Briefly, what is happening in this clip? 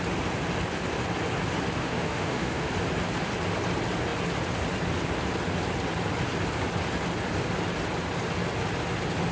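Heavy thunderstorm downpour pouring steadily onto the pavement: a loud, even hiss with no let-up.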